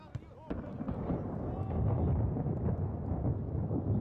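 Loud, steady rumbling noise from wind buffeting the camera microphone, starting about a second in, with voices shouting briefly at the start.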